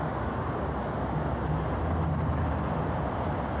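Steady freeway traffic noise, with the low drone of heavy vehicle engines running.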